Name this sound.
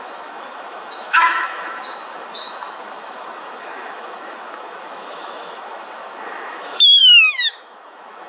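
sambar deer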